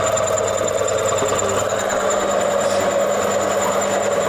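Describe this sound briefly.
Milling machine's end mill cutting a block of 6061 aluminium billet.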